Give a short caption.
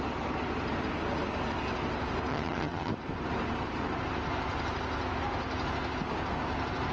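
Steady running of construction-site machinery: an engine's constant hum under a broad, even noise.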